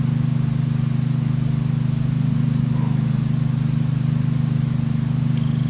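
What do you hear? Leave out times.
A steady low hum runs throughout, with faint, short bird chirps scattered over it.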